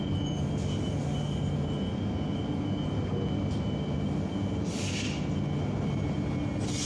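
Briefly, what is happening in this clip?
Queensland Rail electric train standing at the platform with its doors closing, its equipment humming steadily under a thin high whine.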